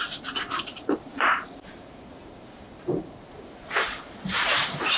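A silicone spatula scraping soft, half-melted vanilla ice cream from its cup into a glass bowl, with a few light scrapes and taps in the first second and a half. Later come soft rustling and a sharp knock near the end as the glass bowl is handled.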